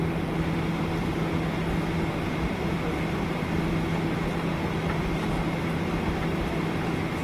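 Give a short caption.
Jet airliner taxiing, heard from inside the passenger cabin: the engines at taxi power give a steady drone with a low hum.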